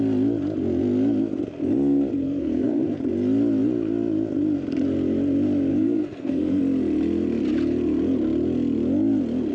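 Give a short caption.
Beta Xtrainer two-stroke dirt bike engine running under constant throttle changes, its pitch rising and falling as it revs through the trail, with brief let-offs a few times.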